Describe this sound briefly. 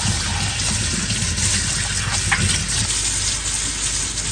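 Kitchen scissors snipping at the fins of a raw red snapper, a scattering of sharp clicks and cuts.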